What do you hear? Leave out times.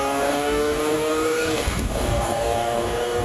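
Yamaha motorcycle with an aftermarket HTX exhaust, ridden on the road.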